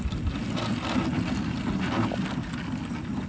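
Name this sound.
model airplane engine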